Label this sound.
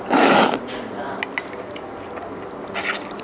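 slurping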